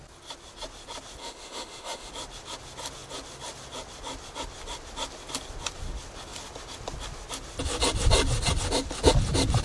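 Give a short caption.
Blade shaving curls from a wooden stick to make feather-stick kindling on a Fiskars X7 hatchet: a rapid series of scraping strokes.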